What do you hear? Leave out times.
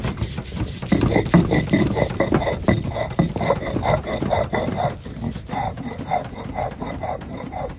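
Stone roller on a granite grinding slab.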